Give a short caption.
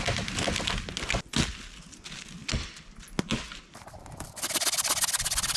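Sticks and branches being handled: a quick run of cracks and snaps, two more sharp single cracks.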